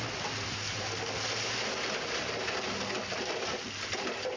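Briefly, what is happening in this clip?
Bulldozer's diesel engine running steadily under load, its low hum shifting now and then, with a constant din of scattered clicks and clatter.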